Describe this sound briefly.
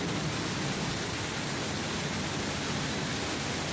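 Hail mixed with rain falling heavily and steadily on asphalt and concrete, making a dense, even hiss.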